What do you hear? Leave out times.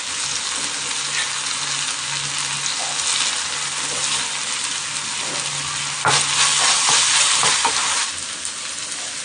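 Green peas, tomato and onion sizzling in oil in a nonstick frying pan while being stirred with a wooden spatula. The sizzle swells and fades in stretches, with light scrapes and taps of the spatula on the pan.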